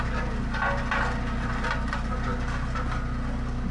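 Sakai tandem road roller's diesel engine running with a steady low hum as the roller works a gravel road, with a few brief higher sounds about a second in and again near two seconds.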